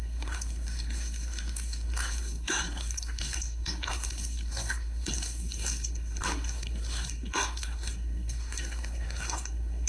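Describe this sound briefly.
A metal spoon clinking and scraping against a glass baking dish as raw chicken is mixed with yogurt and spices, with soft wet squishing. The clicks are scattered.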